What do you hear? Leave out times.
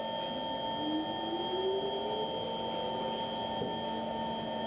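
Inside a Kawasaki C151 metro car.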